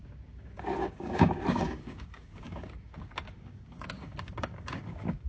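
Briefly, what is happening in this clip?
Scattered light clicks and brief rustling as a USB cable is handled and its plug pushed into a laptop's port.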